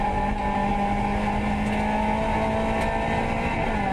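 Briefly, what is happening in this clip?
Toyota Yaris rally car's engine heard from inside the cabin, running hard under load: its pitch climbs through each gear and drops at every upshift, several times over.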